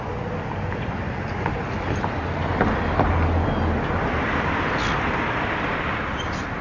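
Outdoor street ambience: a vehicle passing, its low rumble swelling about two and a half seconds in and then easing off, with a few short high chirps.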